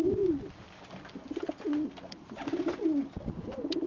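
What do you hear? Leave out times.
Domestic pigeons cooing over and over, each coo an arched note that rises and falls in pitch, coming in runs with short breaks.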